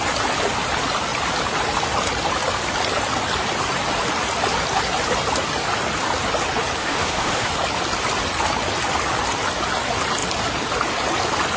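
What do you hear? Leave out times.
Steady rushing and trickling of a shallow jungle stream, with a few faint small pops.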